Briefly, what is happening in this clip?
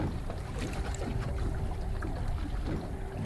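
Steady low rumble of wind and water on a small fishing boat, with a faint steady hum and scattered light clicks.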